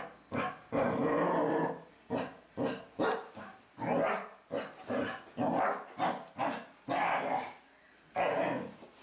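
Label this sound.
dog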